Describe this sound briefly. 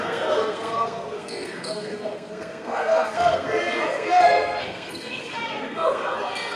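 Basketball bouncing on a hardwood gym floor during a youth game, with indistinct voices of players and spectators echoing in the large hall.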